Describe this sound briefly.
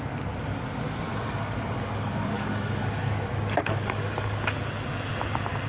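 Steady low drone of a distant light aircraft's piston engine.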